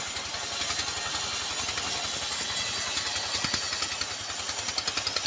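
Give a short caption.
Engine-driven sawmill band saw running steadily while its blade rips a log lengthwise. The sound grows louder and quieter several times.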